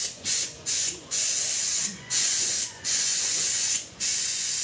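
Compressed air hissing in about seven bursts, each half a second to a second long with short breaks between, from a pneumatic vacuum brake bleeder at the motorcycle's front brake caliper, pulling brake fluid through the system to bleed it.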